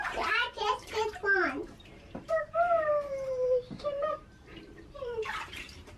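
A small child's wordless voice sounds, including one long falling note, with bathwater sloshing in a bathtub; a short splash about five and a half seconds in.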